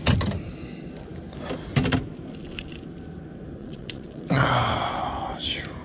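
A few sharp clicks and knocks from hands handling a fish and tackle, then a long, heavy breath lasting about a second, starting about four and a half seconds in.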